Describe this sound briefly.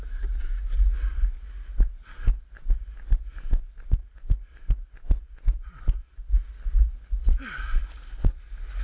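Strong wind rumble on the microphone.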